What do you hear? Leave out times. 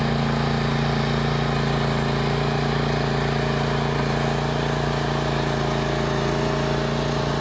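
Tracmaster 740 two-wheel tractor's engine running steadily under load as it drives a 75 cm power harrow through tilled soil.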